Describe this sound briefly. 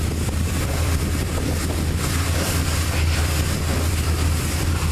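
Pressure-washer wand spraying a truck's wheels and trailer side: a steady hiss of high-pressure water over a constant low engine drone.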